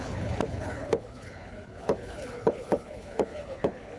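A heavy curved cleaver chopping emperor fish flesh into chunks on a wooden block: about eight sharp knocks at an uneven pace.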